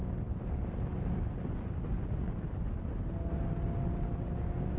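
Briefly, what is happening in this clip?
The Caterham 7's tuned 2.0-litre Ford Zetec four-cylinder engine is under way, heard over heavy wind and road noise from the open cockpit.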